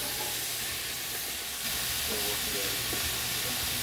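Diced charque (salted, dried beef), freshly soaked and drained, sizzling as it fries in a hot cast-iron pan: a steady frying hiss.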